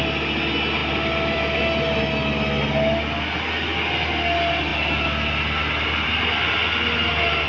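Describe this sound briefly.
Hamm single-drum road roller's diesel engine running steadily as the roller drives over a dirt road, with a short wavering whine rising over the engine note now and then.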